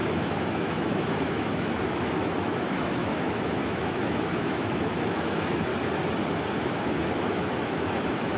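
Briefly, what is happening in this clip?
Fast, muddy river water rushing over rocks, a steady, unchanging rush of water.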